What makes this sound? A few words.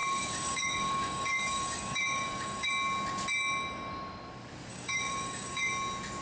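crossing bell, train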